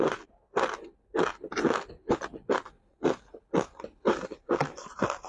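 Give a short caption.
Crushed ice being chewed and crunched between the teeth, picked up by a close microphone.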